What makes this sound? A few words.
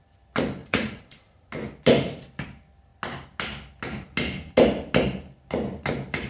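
knife chopping wood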